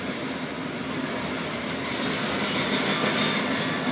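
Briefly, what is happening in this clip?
Loaded coal cars of a CSX coal train rolling past: a steady rumble and rattle of wheels on rail, with a quick regular clacking of wheels over rail joints.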